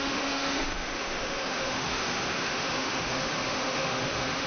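Steady din of CNC machining centers running in a machine shop, an even noise with a faint steady hum underneath.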